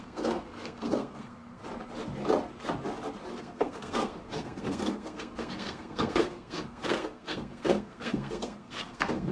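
Scissors cutting down the corner of a corrugated cardboard box: a run of crunching, scraping snips, roughly two a second.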